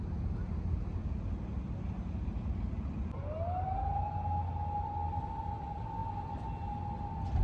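Low rumble of a Toyota GR86's flat-four engine as the car creeps along. About three seconds in, a siren wail rises, holds at one pitch, then starts to fall away. Near the end the engine rumble gets much louder with a rev.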